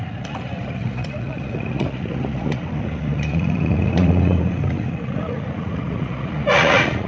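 Busy market-street traffic: motor rickshaw and motorcycle engines passing, with voices in the crowd. A louder engine passes about halfway through, and a short, loud horn toot sounds near the end.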